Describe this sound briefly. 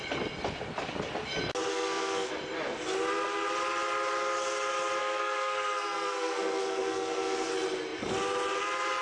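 Steam locomotive's multi-note chime whistle blowing a series of long blasts.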